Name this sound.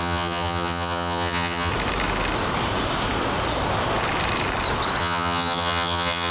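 outdoor ambience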